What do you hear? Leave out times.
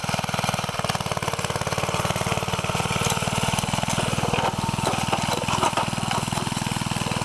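The engine of a 1949 Bready walk-behind tractor running steadily under load as it pulls a disc harrow through the soil.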